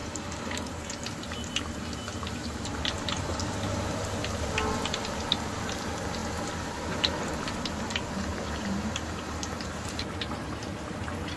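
Breadcrumb-coated beef loaf shallow-frying in hot oil in a pan: a steady sizzle with scattered crackles and pops.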